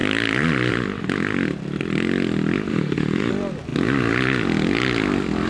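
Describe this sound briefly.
Dirt bike engine revving hard under load, its pitch repeatedly climbing and falling away as the rider fights up a muddy slope.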